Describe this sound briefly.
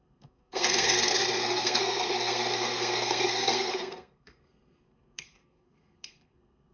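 Rancilio burr coffee grinder's motor running steadily as it grinds beans into an espresso portafilter.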